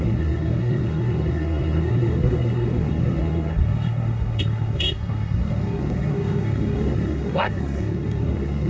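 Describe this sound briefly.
Suzuki Thunder 125's single-cylinder four-stroke engine running under throttle on the move.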